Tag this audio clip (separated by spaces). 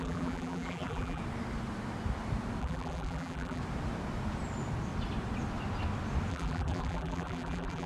atmos atmosphere birds nature outside